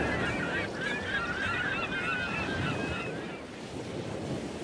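Many birds calling in short, warbling cries over a steady wash of surf, the whole sound slowly fading out.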